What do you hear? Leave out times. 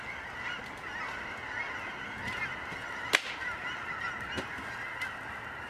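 A flock of geese honking in the distance, many overlapping calls going on without a break.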